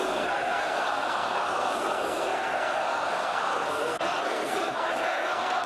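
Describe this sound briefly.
A large marching crowd shouting and chanting slogans together, a dense, loud, continuous mass of voices.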